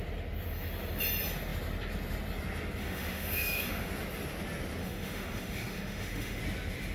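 A Union Pacific freight train's lumber-loaded centerbeam flatcars roll past at a grade crossing, a steady rumble of steel wheels on the rails. Brief high wheel squeals come about a second in and again around three and a half seconds in.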